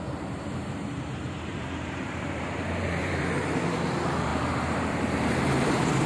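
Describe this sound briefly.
Roadside traffic: engines of motorcycles, cars and trucks passing one after another, each swelling and fading as it goes by, with a vehicle horn tooting.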